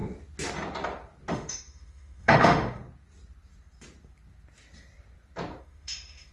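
A pickup truck's tailgate dropping open with one loud clunk about two and a half seconds in, amid lighter knocks and a few small rattles.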